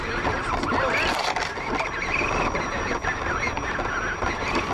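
Axial SCX10 RC rock crawler's electric motor and geared drivetrain whining close up from a camera on its hood, the pitch rising and falling with the throttle, with scattered knocks and scraping as it pushes through dry grass and brush.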